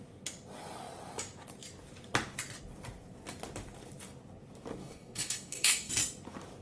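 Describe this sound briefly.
Cardboard trading-card boxes being handled on a table: scattered sharp clicks and knocks with scraping and rustling.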